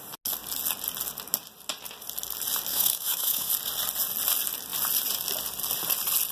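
Thin plastic bag filled with sand crinkling as hands gather and twist its neck closed: a continuous run of small crackles.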